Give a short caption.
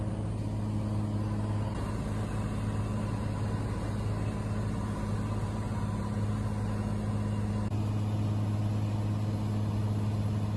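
Cessna 182's piston engine and propeller droning steadily in cruise flight, heard inside the cabin, with a deep steady hum and its overtones.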